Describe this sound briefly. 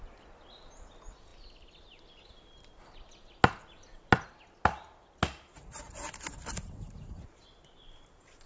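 Wood knocking on wood while a lashed pole-and-log frame is worked on.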